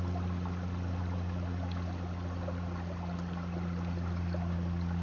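Running creek water under a steady low hum that does not change.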